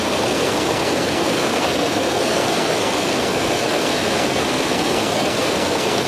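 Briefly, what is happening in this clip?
Skyranger microlight in cruising flight, heard on board: a steady, unbroken drone of engine and propeller mixed with rushing wind.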